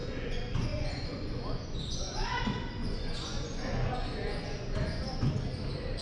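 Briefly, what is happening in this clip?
Basketball game in a large gym with a hardwood floor: a ball bouncing and players moving on the court, under indistinct chatter and calls from players and spectators, all echoing in the hall.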